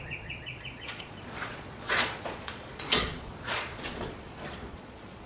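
A socket ratchet clicking as it is worked to drive a 5-ton hydraulic gear puller pressing on a seized rear hub flange. A quick run of about ten ticks comes first, then a handful of separate, sharper clicks.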